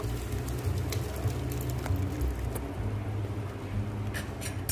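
Boiled toor dal being poured into hot fried masala in a pan, a soft crackling sizzle over a low steady hum. A few metal spoon clicks against the pan, with a cluster of them near the end.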